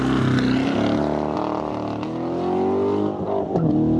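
Chevrolet Corvette V8 accelerating hard on an autocross course. The engine note climbs through most of the stretch, dips briefly near the end, then picks up again.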